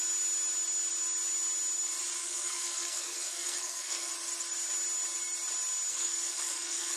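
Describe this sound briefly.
Table saw running steadily with a high whine while a three-quarter-inch board is pushed over its eighth-inch blade, cutting a rabbet in repeated shallow passes in place of a dado blade.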